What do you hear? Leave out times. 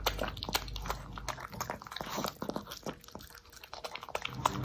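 A dog eating from a bowl: irregular chewing and smacking with many small clicks as it works through soft mashed food.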